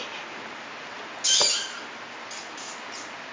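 Breathy, hissing mouth sounds: one louder puff about a second in, then four short quick ones toward the end.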